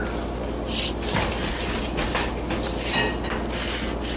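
Chalk writing on a chalkboard: several short scratchy strokes, with a few sharp taps of the chalk on the board between them.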